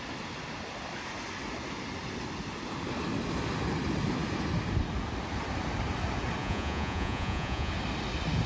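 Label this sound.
surf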